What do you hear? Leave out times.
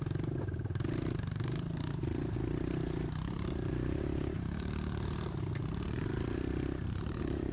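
Pit bike engine running at low speed on a rough dirt trail, its note rising and falling again and again as the throttle is opened and shut, with brief knocks from the bumpy ground.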